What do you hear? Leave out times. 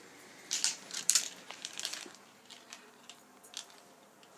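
Marbles clattering through a plastic marble run's tracks and funnels.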